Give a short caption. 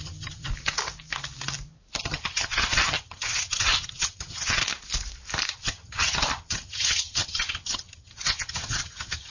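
Dried plaster clay crushed and torn apart by hand, a dense run of crunching and crackling as the hardened clay and its broken crust crumble.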